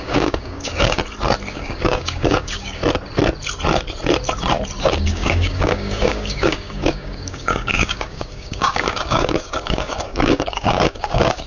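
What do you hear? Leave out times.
Hard ice being bitten and chewed close to a clip-on microphone.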